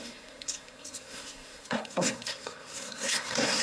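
Cloth brewing bag being fitted over the rim of a stainless-steel boiler by hand: a low rustle of fabric, then a few sharp knocks and scrapes against the metal pot, two about two seconds in and more at about three and a half seconds.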